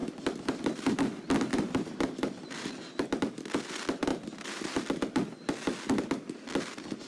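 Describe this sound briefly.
Aerial fireworks display.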